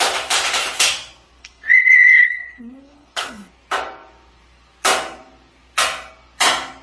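African grey parrot banging its beak on a stainless steel tray: a quick run of ringing metallic knocks in the first second, then five single knocks about a second apart. About two seconds in a parrot gives one short whistle, the loudest sound.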